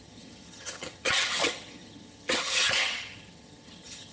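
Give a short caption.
Metal lathe change gears and tool bits clinking and scraping as they are set down in a beech-wood organizer tray, a string of separate clicks and knocks with short pauses between.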